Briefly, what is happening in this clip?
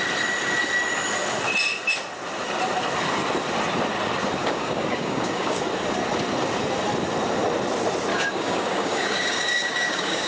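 Alishan Forest Railway narrow-gauge steam train running along the track, heard from an open carriage window: a steady rumble of wheels on rail, with high wheel squeals that come and go several times as the train takes curves.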